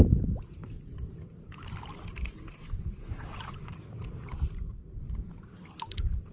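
Shallow bay water sloshing and swishing around a wading angler's legs, with wind rumbling on the microphone. A low thump opens it, and a few sharp clicks come near the end.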